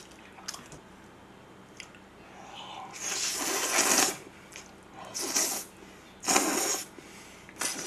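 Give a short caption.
A person slurping up jjajangmyeon (black-bean-sauce noodles) in several long wet bursts, with chewing and small mouth clicks in between.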